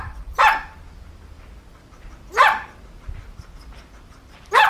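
A dog barking in four short, single barks: two in quick succession at the start, one about two and a half seconds in, and one near the end.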